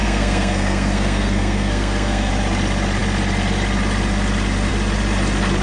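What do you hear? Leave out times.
Massey Ferguson GC1705 subcompact tractor's three-cylinder diesel engine running steadily as the tractor drives with a load of brush on its loader's pallet forks.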